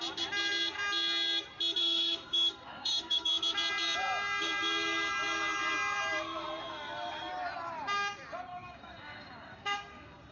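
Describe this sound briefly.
Car and truck horns honking in a slow vehicle parade, several held and tooted horns overlapping.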